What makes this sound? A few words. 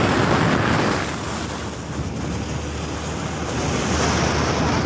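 wind noise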